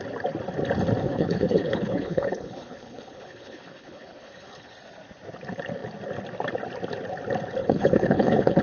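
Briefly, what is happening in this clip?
A scuba diver's breathing heard underwater.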